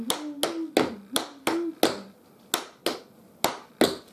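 Metal taps on tap shoes striking the floor in a beginner combination of steps and shuffles. About three crisp clicks a second, each ringing briefly, in an uneven rhythm.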